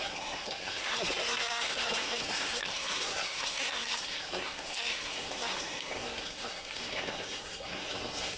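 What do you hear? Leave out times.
Irregular splashing and sloshing of water as African elephants drink at a waterhole.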